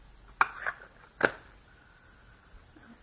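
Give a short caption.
Plastic stamping tools being handled and set down on a desk: an acrylic stamp block and an ink pad case make three sharp clicks and knocks.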